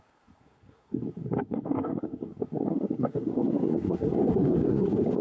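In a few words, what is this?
wind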